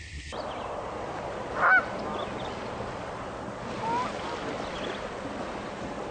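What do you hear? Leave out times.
Canada geese on the water honking.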